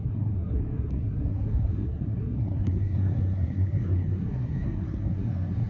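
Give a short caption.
Car driving at highway speed, heard from inside the cabin: a steady low rumble of engine and tyre noise, with an engine hum that shifts in pitch a few times.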